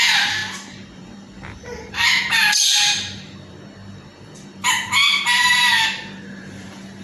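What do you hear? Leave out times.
Lutino Indian ringneck parakeet calling: a dozen or so short, loud calls in quick runs separated by brief pauses.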